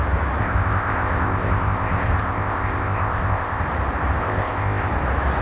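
Steady city ambience: a low, even rumble of distant traffic.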